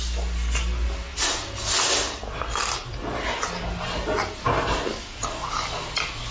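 Raw broccoli being chewed close to the microphone: irregular crunches and mouth clicks, with one longer, louder rustling burst about two seconds in.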